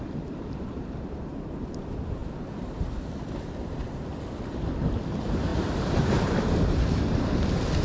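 Sea waves washing against rocks, swelling louder from about four and a half seconds in as a wave breaks and splashes over the rocks. Wind buffets the microphone with a low rumble throughout.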